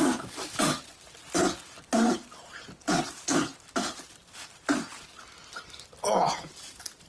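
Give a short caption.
A man gagging, coughing and dry-heaving into a plastic bag, about twenty short bursts.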